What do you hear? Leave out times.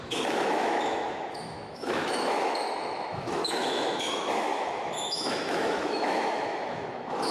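Squash rally.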